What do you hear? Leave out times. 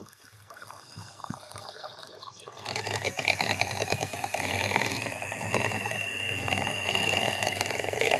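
Electric hand mixer running steadily, beating a mixture in a bowl. It runs in two long stretches with a quieter gap between them.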